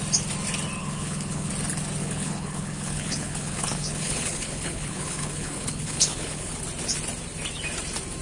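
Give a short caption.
Small caged songbirds fluttering and hopping about their cages, with a few faint short chirps and ticks scattered through, over a steady low hum.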